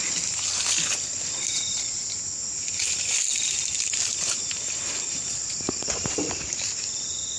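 Steady high-pitched buzzing of insects, with scattered clicks, footsteps and rustling from handling; a sharp click followed by a brief rustle about two and a half seconds in is the loudest sound.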